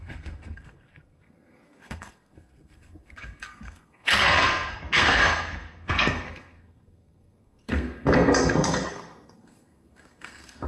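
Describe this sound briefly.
Irregular knocks, thuds and metallic clatters of tools and parts being worked on a vehicle strip-down, in clusters with short pauses between them.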